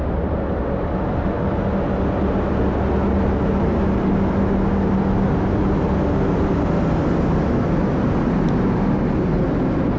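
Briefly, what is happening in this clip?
Steady electrical hum and blower noise from a standing electric passenger train hauled by an HŽ series 1141 locomotive, with a few steady tones in the hum over a low rumble.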